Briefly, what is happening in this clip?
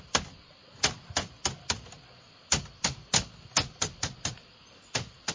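Machete blade striking split bamboo strips and stakes.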